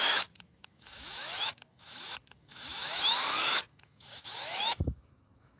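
Electric drill run in four short bursts, its motor whining up in pitch each time, with a low thump about four and a half seconds in.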